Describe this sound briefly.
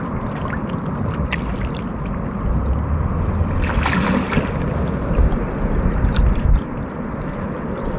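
Small sea waves lapping and washing over a rock shelf and a submerged wooden ramp, with a steady wash and a few brief splashes.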